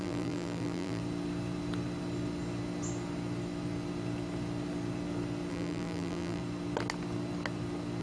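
A steady low hum, with three sharp clicks close together about seven seconds in and a few faint high chirps.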